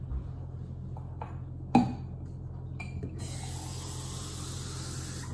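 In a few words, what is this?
faucet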